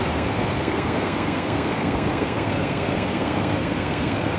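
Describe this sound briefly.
Steady rushing of flowing water, even and unchanging.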